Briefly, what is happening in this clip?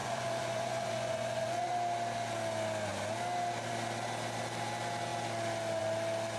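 Loaded forestry forwarder on bogie tracks climbing a steep slope, its diesel engine running hard under load with a steady high whine that wavers in pitch.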